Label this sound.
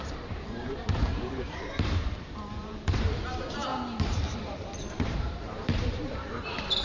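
basketball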